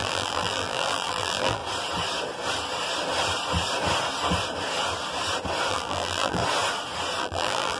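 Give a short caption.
The cast deck of a Briggs & Stratton 5 hp flathead engine block is rubbed stroke after stroke on sticky-backed sandpaper over a flat board, making a continuous gritty rasp. The deck is being lapped flat to true it for the head.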